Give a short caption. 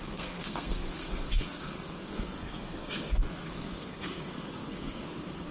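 Steady high-pitched insect drone of forest crickets, with a fainter pulsing trill above it. Scattered soft rustles and clicks come from handling the tarpaulin and rope.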